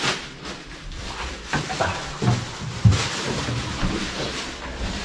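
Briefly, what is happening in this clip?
A plastic bag rustling and crinkling as it is handled, with a few light knocks of things being moved or set down.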